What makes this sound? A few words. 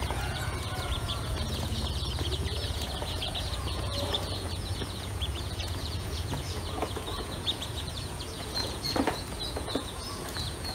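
duckling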